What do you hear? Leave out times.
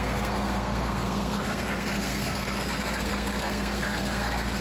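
Diesel engine of a concrete pump truck running at a steady speed while concrete is pumped through the boom hose into the footing forms.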